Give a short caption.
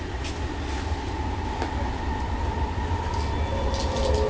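Dark ambient film soundscape: a heavy low rumble that swells steadily louder.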